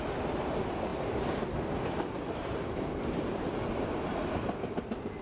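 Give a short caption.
Freight train's flatcars and autorack cars rolling past, a steady noise of steel wheels on the rails.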